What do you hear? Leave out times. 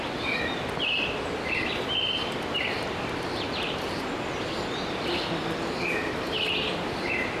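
Small birds chirping.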